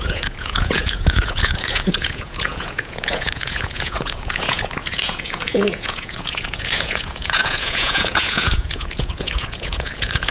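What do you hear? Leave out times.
Italian greyhounds crunching and chewing popcorn right at a microphone, in irregular bursts of sharp crunches.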